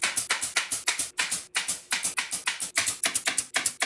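Air-powered T50 staple gun firing in quick succession, a rapid string of sharp shots about six a second, driving staples through a sheepskin cover into plywood.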